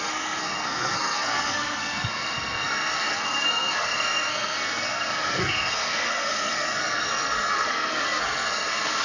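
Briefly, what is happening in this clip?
Small cordless leaf blower running steadily: a constant high whine over rushing air as it blows water and dust off window sills and frames.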